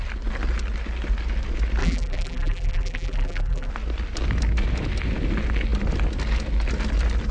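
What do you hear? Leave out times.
Wind buffeting an action camera's microphone with a constant low rumble, over a mountain bike rolling down a loose, rocky trail: knobby tyres crunching over gravel and the bike rattling, with many small clicks and knocks from stones.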